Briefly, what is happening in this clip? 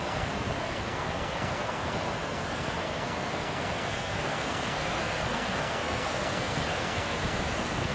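Steady rush of river water pouring over a dam, growing gradually a little louder.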